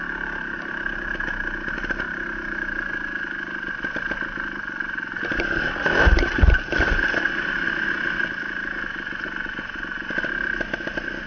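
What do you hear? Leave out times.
Trials motorcycle engine running at low speed as the bike rides the course.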